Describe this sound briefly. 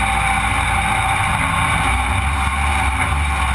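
Sandrail buggy's engine running steadily while driving on pavement, with wind and road noise in the open frame.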